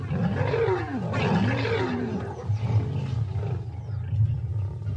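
Lions snarling and growling in a fight. Several rising and falling snarls come in the first couple of seconds, then a low, steady growling rumble.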